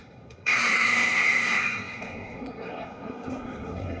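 Gym scoreboard buzzer sounding once, a loud harsh tone lasting about a second and echoing in the hall, signalling the end of a timeout.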